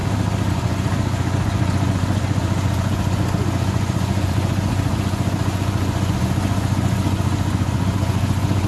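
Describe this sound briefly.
A small wooden river boat's engine running at a steady speed, with a low, even tone.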